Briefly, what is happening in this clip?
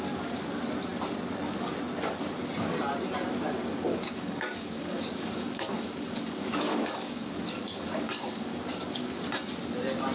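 A steel ladle stirring and scraping poha (flattened rice) around a large steel kadai, with light sizzling and repeated clinks of the ladle on the pan, over a steady hum.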